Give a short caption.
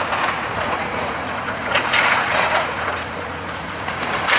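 Demolition excavator tearing down a brick and concrete building: its diesel engine runs steadily under irregular crunching, cracking and clattering of breaking masonry and falling debris.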